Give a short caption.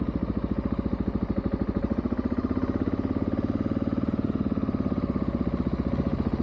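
Dual-sport motorcycle engine running while the bike is ridden slowly, its pitch rising and falling gently with the throttle.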